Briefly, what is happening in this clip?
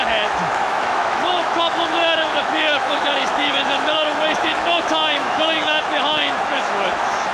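Large football stadium crowd cheering and singing after a goal, with bursts of high warbling whistles sounding on and off throughout.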